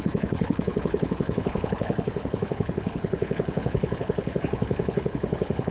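Sugarcane juice crusher's engine running steadily, with a rapid, even chugging of about nine beats a second.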